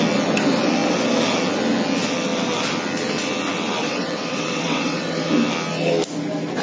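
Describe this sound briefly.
Electric hair clipper buzzing steadily as it cuts hair over a comb (clipper-over-comb).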